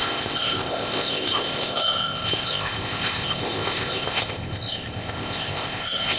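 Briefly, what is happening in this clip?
An Asian elephant feeding on banana leaves and stems: rustling leaves and crunching, snapping stems.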